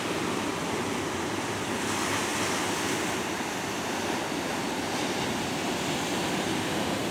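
Sea surf breaking and washing in among rocks along the shore: a steady rush of waves that swells briefly about one and a half seconds in.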